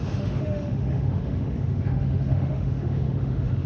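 Supermarket background noise: a steady low hum with faint, indistinct voices far off.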